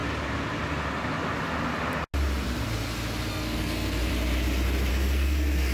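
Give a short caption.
City street traffic: cars passing on a wet road.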